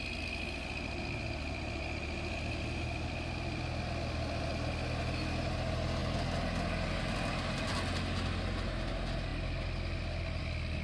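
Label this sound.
diesel engine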